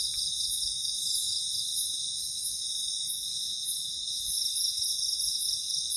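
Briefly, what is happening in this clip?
Night-time chorus of forest insects such as crickets, a steady layered high trill.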